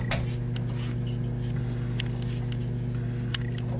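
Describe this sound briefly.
Steady low electrical hum from workshop equipment, with a few scattered light clicks and knocks as tools and the tailstock are handled at the lathe.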